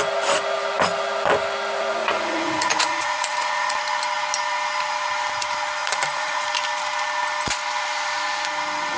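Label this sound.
metal clanking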